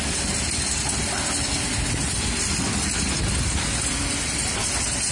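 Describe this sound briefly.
Kobelco SK200 hydraulic excavator's diesel engine running as the machine works its bucket through loose soil, with heavy wind noise on the microphone.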